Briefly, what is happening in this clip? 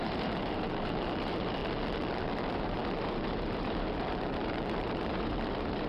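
New York City subway train running at speed, heard from inside the car: a loud, steady rumble of wheels on rails.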